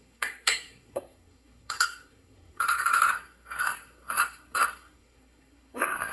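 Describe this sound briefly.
African grey parrot calling: a string of sharp clicks and short whistled notes.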